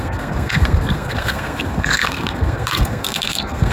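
Light clicks and taps of a clear plastic jewellery compartment case and small jewellery pieces being handled. There are a few isolated clicks, then a quick run of them near the end.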